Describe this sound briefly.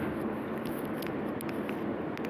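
Steady rumble of a New York City subway car running on the track, heard from inside the car, with scattered faint clicks and squeaks.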